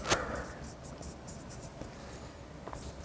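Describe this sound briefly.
Dry-erase marker writing on a whiteboard: faint, quick scratchy strokes.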